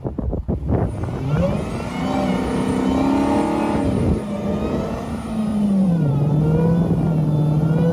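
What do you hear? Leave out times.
Dodge Challenger SRT's HEMI V8 doing a burnout.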